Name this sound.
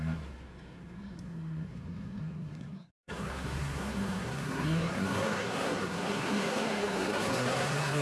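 vehicle engine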